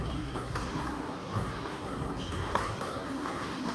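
Table tennis multiball drill: a coach feeding balls one after another and a player hitting them back, a quick irregular run of light ball clicks off the bats and bounces on the table.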